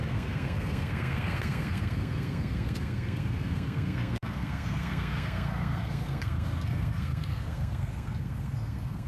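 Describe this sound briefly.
Steady low outdoor rumble.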